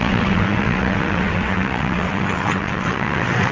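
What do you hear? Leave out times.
Steady outdoor road-traffic noise: a continuous din of passing cars with a low, wavering hum underneath.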